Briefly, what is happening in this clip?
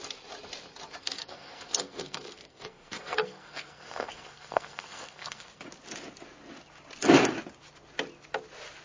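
Scattered knocks, clunks and clicks from a metal bucket of roofing tar being handled, its lid pressed on, and a ladder being climbed.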